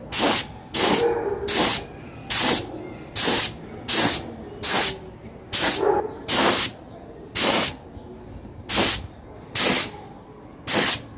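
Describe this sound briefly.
An angle grinder with a flap disc grinds the steel of a pipe wrench part with a steady hiss.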